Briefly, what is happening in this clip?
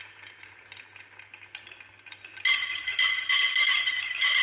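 Glass marbles rolling down wavy-grooved wooden chutes: first faint, scattered ticks.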